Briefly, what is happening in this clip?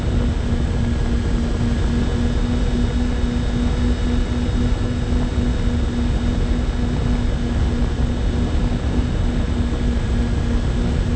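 Twin electric motors and propellers of a MyTwinDream FPV model plane droning at a steady cruise pitch. The onboard camera's microphone also picks up heavy, rumbling wind buffeting.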